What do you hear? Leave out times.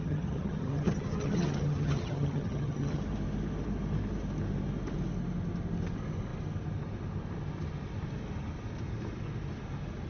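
Vehicle engine and road noise heard from inside the cab while driving in city traffic. A steady low hum.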